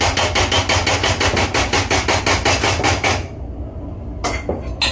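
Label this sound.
strainer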